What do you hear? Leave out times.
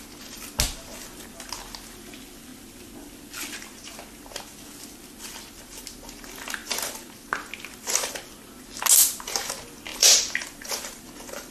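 Blue glue slime mixed with deodorant stick being stretched and squeezed by hand, giving sticky crackles and sharp pops of trapped air at irregular intervals.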